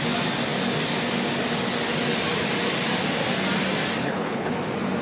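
A loud steady hiss over the running rumble of a train, cutting off about four seconds in.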